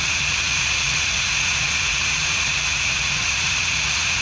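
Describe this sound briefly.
Light aircraft's propeller engine droning steadily in level flight, with a constant pitch throughout.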